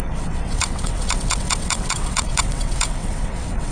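Computer mouse button clicked about a dozen times in quick succession, about five clicks a second, starting about a second in and stopping near the three-second mark, over a low steady hum. The clicks are repeated presses of Excel's Increase Font Size button, each stepping the text up one size.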